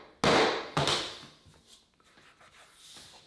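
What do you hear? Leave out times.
Soft-faced mallet tapping a vinyl plank to lock a short end joint into place.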